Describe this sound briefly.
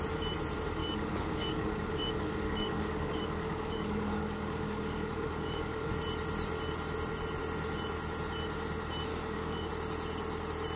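Kubota Harvest King crawler combine harvester's engine running steadily as it backs slowly off a trailer.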